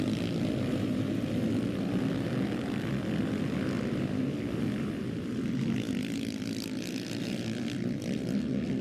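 Several sidecarcross outfits' motorcycle engines running hard on the track, a steady loud drone that swells and eases slightly as the outfits pass.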